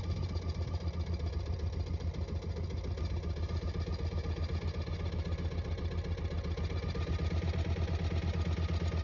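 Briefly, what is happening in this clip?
A boat's engine running steadily under way: a loud, low, even drone with a fast regular pulse.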